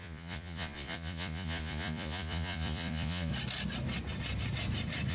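Hand pruning saw cutting through a live branch of a Wrightia religiosa (mai chiếu thủy) tree in quick, even strokes, about six a second, getting louder as the cut goes on over a steady low hum.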